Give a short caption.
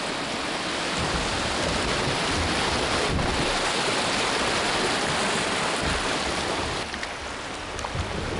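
Rushing water of a shallow rocky river rapid around a kayak, a steady hiss that swells and eases, with wind buffeting the microphone.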